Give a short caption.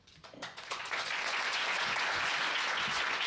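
An audience applauding.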